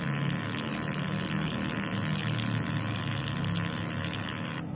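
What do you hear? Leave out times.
Fractional CO2 laser machine running as its handpiece works across the skin.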